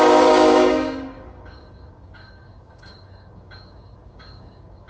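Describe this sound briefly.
Freight train's diesel locomotive horn sounding three blasts.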